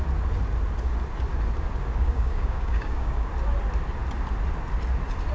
Brno, Lužánky - park ambience
11:33 Brno, Lužánky
(remote microphone: AOM5024/ IQAudio/ RasPi2)
Jihomoravský kraj, Jihovýchod, Česko, 29 September 2021, ~12:00